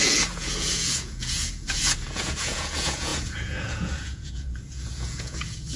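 Soft rustling and rubbing of a paper napkin being handled and wiped across the face, with one louder rustle near the start, over a low steady hum.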